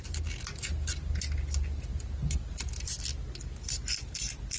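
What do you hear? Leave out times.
Folded origami paper strip crackling and crinkling as it is creased between the fingers.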